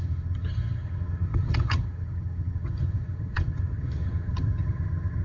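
Steering wheel being fitted onto its quick-release coupler: a few sharp metallic clicks, the loudest about two-thirds of the way through, over low dull knocks of the parts being handled.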